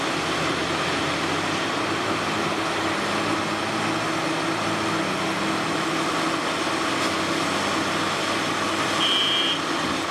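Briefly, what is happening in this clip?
Caterpillar 6015B hydraulic mining excavator's diesel engine and hydraulics running steadily under load as it digs and loads dirt into a haul truck.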